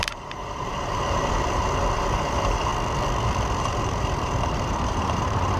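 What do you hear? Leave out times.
Riding noise from an electric scooter in a city bike lane: a steady rumble of wheels and wind, with street traffic, broken by several brief dips in level.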